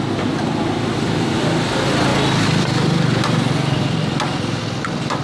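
A road vehicle passing close by: engine and road noise build to a peak about halfway through, then fade. Several sharp metal clinks of a ladle against a steel pot come in the second half.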